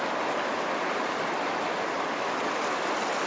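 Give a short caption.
Ocean surf.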